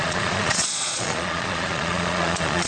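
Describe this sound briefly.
Exhaust of a 2000 Honda Odyssey's 3.5-litre V6 idling as a steady low hum and rush, heard from beneath the car, running quietly on its freshly patch-welded muffler and catalytic converter joint while the welds are checked for leaks.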